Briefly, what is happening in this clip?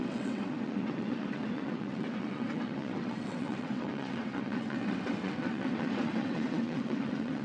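BNSF double-stack container freight train rolling past, a steady loud rumble of cars and wheels on the rails.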